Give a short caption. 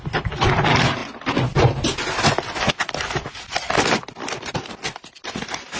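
Dry round pet-treat pellets rattling and clattering against a clear plastic storage box as hands pour and rake through them, with crinkling of plastic treat packaging.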